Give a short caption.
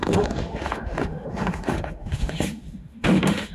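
A string of irregular thumps and knocks.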